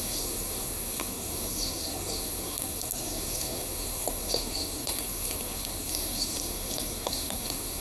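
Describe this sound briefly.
Baby brush-tailed porcupine suckling at a feeding-bottle nipple: faint, irregular sharp clicks and smacks, over a steady low hum and a steady high whine.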